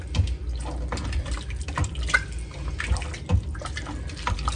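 Wet sloshing with irregular clinks and scrapes of a spoon working beans and tomatoes around in the Instant Pot's stainless steel inner pot.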